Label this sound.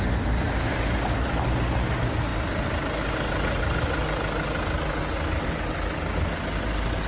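road traffic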